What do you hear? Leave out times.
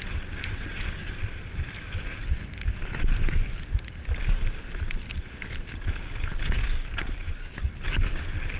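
Mountain bike running fast down a rough dirt and rock trail: a steady rumble of tyres on gravel and wind on the microphone, broken by frequent sharp knocks and rattles as the wheels strike rocks and bumps.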